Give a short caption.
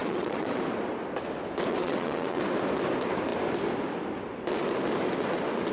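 Fireworks display: rapid, near-continuous bangs and crackling from bursting shells, coming in waves.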